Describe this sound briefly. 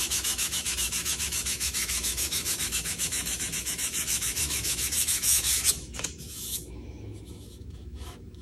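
Hand sanding of spot putty on the primed steel frame of a 1979 VW bus door with a sanding sponge, in quick back-and-forth rubbing strokes.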